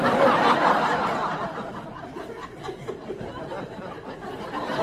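Studio audience laughing at a punchline. The laughter is loudest right at the start, dies down in the middle and swells again near the end.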